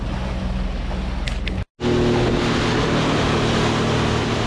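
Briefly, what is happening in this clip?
Boat engine running steadily under way, with wind on the microphone and rushing water.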